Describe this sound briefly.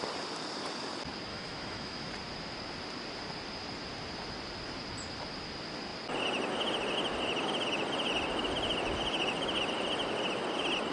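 Outdoor hillside ambience: insects trilling in a high, fast-pulsing drone over a steady rushing noise.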